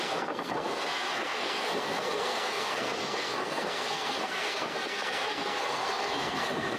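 Indian Railways express passenger coaches rushing past at speed: the steady noise of wheels running on the rails, with clattering over the rail joints.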